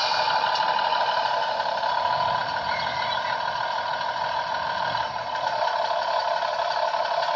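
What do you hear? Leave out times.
Sound decoder in a Bachmann 00 gauge Class 150 diesel multiple unit model playing its diesel engine sound through the model's small onboard speaker, thin and without bass, as the two-car unit slows to a stop.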